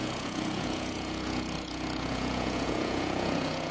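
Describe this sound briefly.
Computerized pattern sewing machine stitching a shoe upper held in a template, its needle head running steadily at speed.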